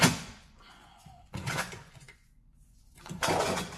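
Steel suspension parts clanking and scraping in three short bursts: the rear coil spring and lower control arm being worked free by hand. The bursts come right at the start, about one and a half seconds in, and a longer one near the end.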